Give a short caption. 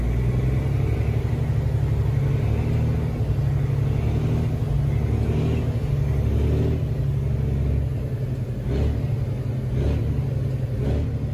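Semi truck's diesel engine heard from inside the cab.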